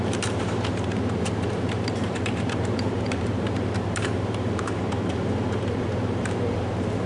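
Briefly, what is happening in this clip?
Typing on a computer keyboard.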